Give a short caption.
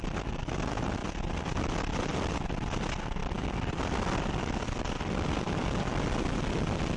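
Seat Leon Copa race car at speed on track, heard from its onboard camera: engine, wind and road noise merged into a loud, distorted wash.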